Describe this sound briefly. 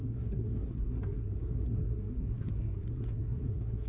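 Airliner cabin noise: a steady low rumble with a constant hum, and a few faint scattered clicks.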